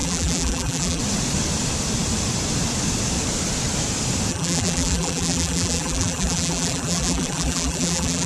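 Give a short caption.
Mountain stream rushing down small cascades over rocks: a steady, even rush of water with a deep low rumble and a bright hiss, unchanging throughout.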